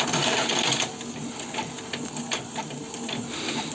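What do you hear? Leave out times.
Canon G3411 and Epson L132 ink-tank inkjet printers printing in fast mode: a steady whir of the print-head carriage and paper-feed rollers.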